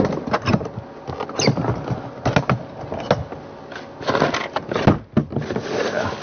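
Rummaging through plastic storage bins full of tools: an irregular run of clicks, knocks and rattles as items are shifted and the bin lid is handled, with a sharp knock about five seconds in.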